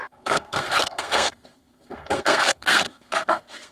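Irregular series of short scraping and rubbing strokes as wooden shelf-frame parts are handled and shifted on a workbench.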